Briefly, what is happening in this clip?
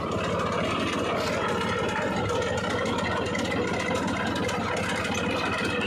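Tractor engine running steadily, powering a hydraulic borewell pipe-lifting rig.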